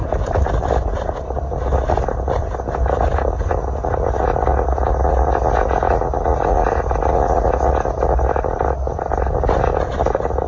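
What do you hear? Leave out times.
Road and engine noise inside a moving car's cabin: a steady low rumble under a rough hiss.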